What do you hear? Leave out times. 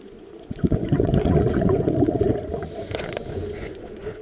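A scuba diver breathing, heard underwater.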